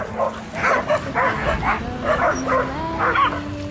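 Staffordshire terrier puppies barking and yipping in play, about seven short, sharp barks coming in quick succession.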